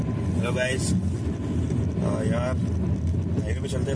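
Steady low road and engine rumble inside a Hyundai i20's cabin while driving, with a man's voice in a few short snatches over it.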